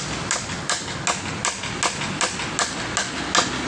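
Hammer tapping a chisel into a wooden log while carving: a steady run of sharp, evenly spaced strikes, about two and a half a second.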